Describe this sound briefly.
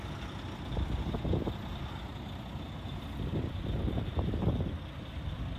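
Heavy diesel truck engine idling steadily.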